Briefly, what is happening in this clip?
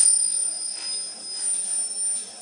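High metallic ringing over a faint hiss.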